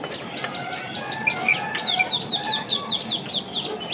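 Small birds chirping in the background: a few short, high chirps, then about two seconds in a quick run of about eight descending notes.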